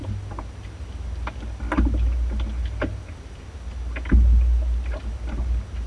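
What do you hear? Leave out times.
Enterprise sailing dinghy under way, heard from inside the hull: a steady low rumble with scattered knocks and creaks from the boat.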